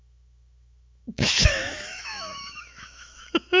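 A man bursting out laughing about a second in, a sudden wheezy, breathy laugh that trails off over the next two seconds.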